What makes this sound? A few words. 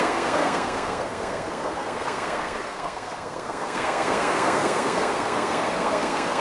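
sea waves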